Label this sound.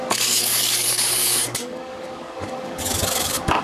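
welder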